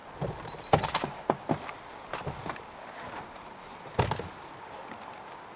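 A run of knocks and clunks with a brief high squeak among them, then one heavy thump about three and a half seconds in.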